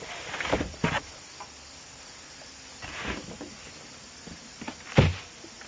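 Cardboard box being handled as a solar panel is pulled out of it: a few scrapes and knocks, a rustling swish, then a thump about five seconds in.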